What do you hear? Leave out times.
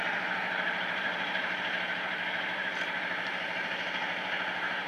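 Norfolk Southern diesel locomotive's engine still running while fire jets from its exhaust stack, fed by a blown turbocharger: a steady roar with a low hum underneath.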